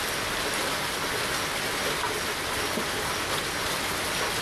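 Steady rain falling on a wet street: an even hiss, with a couple of slightly louder drops partway through.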